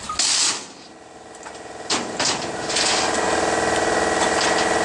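A door shuts with a loud bang about half a second in; after two sharp clicks, a vehicle engine starts running with a steady hum from about three seconds in.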